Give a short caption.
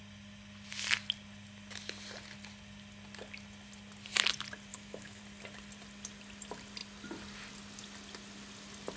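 Churro dough on parchment paper handled and lowered into hot cooking oil. After a few light taps.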